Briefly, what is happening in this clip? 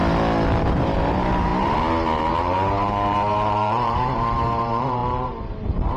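Goped Xped scooter's G23LH two-stroke engine revving up and down as it is ridden.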